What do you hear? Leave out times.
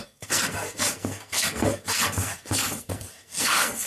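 A metal bench plane taking a series of separate strokes along a thin softwood strip, a rasping swish with each pass.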